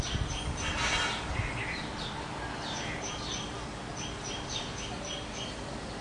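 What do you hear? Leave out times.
Small birds chirping in quick series of short, evenly repeated high notes, over a steady outdoor background with a faint hum.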